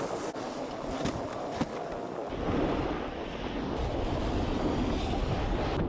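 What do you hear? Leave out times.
Snowboard scraping and sliding over hard-packed groomed snow while riding downhill, with wind buffeting the microphone.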